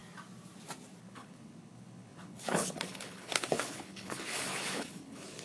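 Paper pages of a large sketchbook rustling as they are handled and moved. The first half is almost quiet, then come several short rustles and scrapes.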